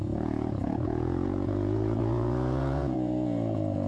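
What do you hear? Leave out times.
Honda CRF150F four-stroke single-cylinder dirt bike engine, exhaust with the stock baffle removed, ridden hard.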